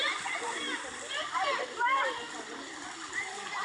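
Children's voices calling out over the steady spray and splash of a splash-pad water fountain; the loudest call comes about halfway through.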